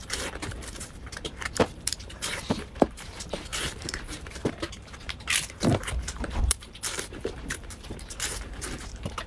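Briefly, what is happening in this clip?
Close-miked eating sounds.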